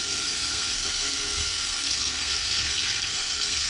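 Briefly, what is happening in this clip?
Steady rushing of water running from a tap, unchanging throughout.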